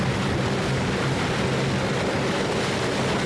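Motorboat engine running steadily under way, a low even hum over a constant hiss of water and air rushing past the boat.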